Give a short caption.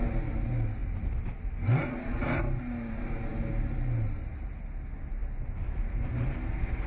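Dodge Charger Daytona's 5.7-litre HEMI V8 being free-revved at standstill: repeated blips of the throttle, each rising in pitch and falling back to idle.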